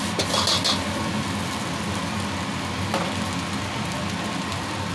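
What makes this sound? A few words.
wok frying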